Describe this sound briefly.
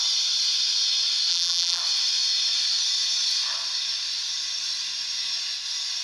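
Sound-decoder steam effects from a Hornby OO gauge model of a Stanier Princess Coronation Pacific, heard through its small onboard speaker.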